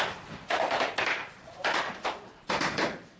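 Hammer knocking bamboo tongue-and-groove floor planks tight into place: a run of about eight sharp wooden knocks at an uneven pace.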